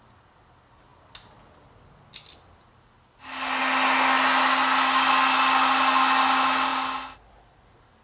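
Small electric heat gun running for about four seconds on a wire splice: a steady blowing rush with a low hum, starting and cutting off abruptly. Two light clicks come before it.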